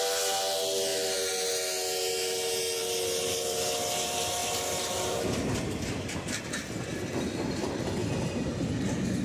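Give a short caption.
Locomotive chime whistle, taken to be US Sugar 148's steam whistle, blowing a long, loud series of blasts broken by a few brief gaps.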